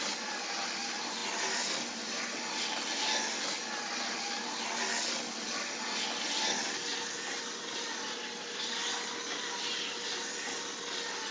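HO-scale model locomotive running laps of the track: a steady whir of its small electric motor and wheels rolling on the rails, with a faint whine that wavers in pitch.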